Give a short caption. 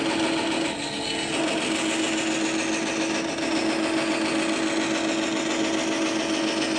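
Metabo band saw running and ripping a thin strip of wood: a steady motor hum under the rasp of the blade cutting.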